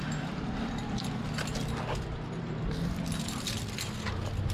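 Climbing gear on a harness (carabiners and cams) clinking now and then as the climber moves up a rock crack, over a steady low engine drone.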